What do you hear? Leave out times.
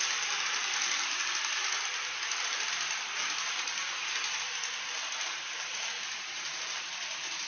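N-gauge model train running on the layout's track: a steady mechanical whir and rattle from the motor, gears and wheels on the rails.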